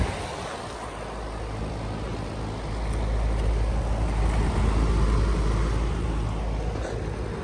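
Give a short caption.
A Fujitsu Halcyon mini-split heat pump's outdoor unit running in heat mode: a steady hum with several low tones from the inverter compressor and fan.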